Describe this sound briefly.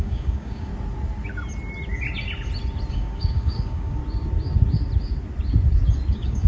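Songbirds singing and calling around a pond.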